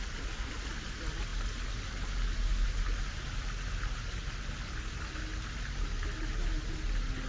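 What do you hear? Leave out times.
Steady outdoor background noise.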